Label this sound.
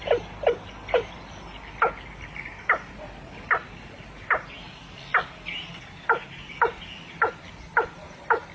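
bird call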